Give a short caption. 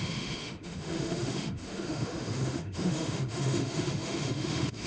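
Wood lathe motor running with a steady hum.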